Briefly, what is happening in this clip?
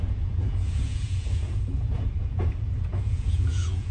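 Passenger train under way: the coach gives a steady low rumble with faint scattered clicks.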